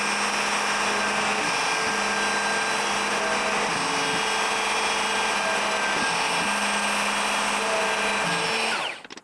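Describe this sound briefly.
A router spindle on a DIY CNC router runs at high speed with a steady whine while spotting hole locations in an aluminium plate.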